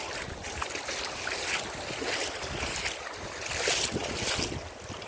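Wind rumbling on the phone's microphone over shallow creek water that splashes and laps, with a few brief louder splashes.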